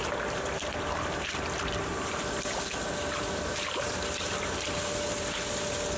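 Hands rummaging through grass and shallow muddy water, with small sloshes, rustling and a few sharp ticks, over a steady low rumble of wind on the microphone.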